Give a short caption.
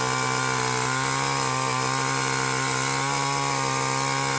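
Two-stroke gasoline chainsaw running at high revs.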